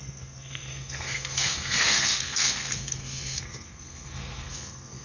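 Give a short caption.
A few light clicks.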